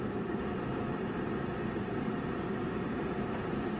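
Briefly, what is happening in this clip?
Steady engine and road noise of a car driving slowly through town, heard from inside the cabin.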